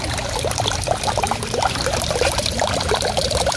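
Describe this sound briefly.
Water trickling and splashing into water, a dense, irregular patter of small drops plinking.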